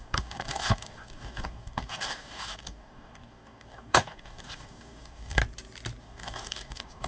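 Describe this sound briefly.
Handling sounds of a cardboard card box and plastic-wrapped baseball card packs: rustling and crinkling wrappers, a pack being torn open, and scattered light taps and clicks.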